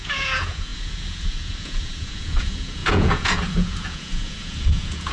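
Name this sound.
cat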